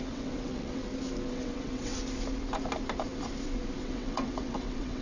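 Indoor room tone: a steady low electrical or ventilation hum, with a few faint clicks and taps about halfway through.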